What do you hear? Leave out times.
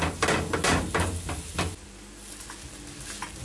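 Kitchen clatter: pots, pans and cutlery knocking and clinking in short bouts.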